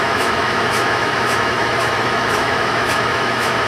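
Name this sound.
microwave oven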